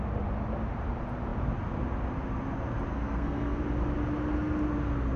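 Steady low outdoor rumble with a faint motor-like hum that slowly rises in pitch, then drops away near the end.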